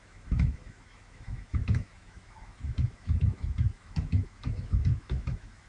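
Computer keyboard being typed, about a dozen separate keystrokes at an uneven pace, each a short click with a low knock.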